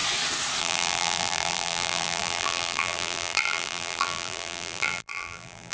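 Pressure-cooked beef and its juices tipped into a hot kadai of fried masala, sizzling hard at first and slowly dying down. A spoon scrapes and clinks against the aluminium pressure cooker a few times as it is emptied.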